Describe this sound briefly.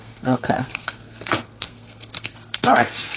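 Oracle cards being shuffled and handled on a table: a long run of light, irregular card clicks and rustles. A low steady hum runs underneath.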